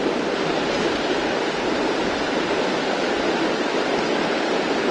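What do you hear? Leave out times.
Steady rush of flowing creek water, an even hiss that holds without a break.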